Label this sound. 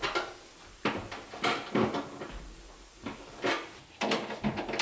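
shop vacuum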